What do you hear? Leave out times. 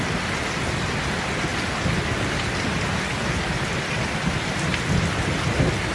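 Heavy rain pouring steadily, with low rumbles of thunder swelling and fading several times.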